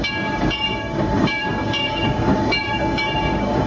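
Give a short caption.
A 1925 Baldwin 2-4-0 steam locomotive heard from inside its cab, rolling slowly into a station: running noise and steam hiss.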